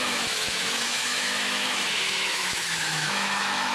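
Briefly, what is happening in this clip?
2002 Volvo V70 doing a burnout and donuts on a concrete floor: tyres squealing as they spin, with the engine revving up and down several times.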